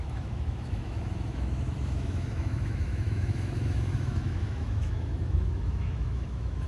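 Wind buffeting the microphone: a steady, fluttering low rumble with little sound above it.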